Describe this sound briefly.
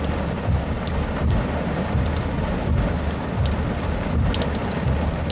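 Heavy rain drumming on a car's roof and windshield, heard from inside the car.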